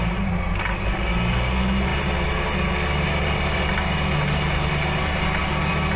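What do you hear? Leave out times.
Polaris RZR 4 side-by-side driving along a rough dirt trail, heard from inside the open cab: a steady, loud engine and drivetrain drone with road noise and light rattling of the body.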